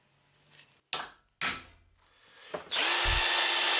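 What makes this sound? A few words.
metal file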